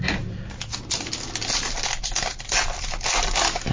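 Foil wrapper of a Panini Select basketball card pack being torn open and crinkled by hand, in a string of crackles, loudest after the middle.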